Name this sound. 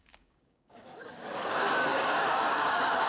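audience laughter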